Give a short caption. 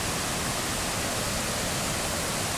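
Aysgarth Falls on the River Ure: the steady rush of water pouring over the falls' rock steps.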